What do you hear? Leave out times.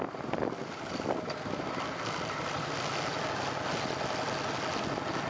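Motorcycle engine running steadily at cruising speed, heard from a moving bike with wind and road noise rushing over the microphone.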